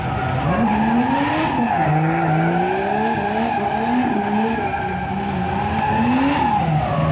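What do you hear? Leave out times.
A drift car's engine revs in repeated rising surges and drops as it slides sideways.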